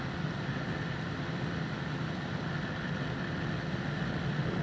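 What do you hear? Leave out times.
Open-cockpit microlight aircraft's engine and propeller running steadily in cruise, mixed with wind rushing past the microphone.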